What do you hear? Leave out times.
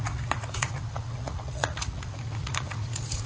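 Rabbit crunching feed pellets taken from a hand: an irregular run of small, crisp clicks over a steady low hum.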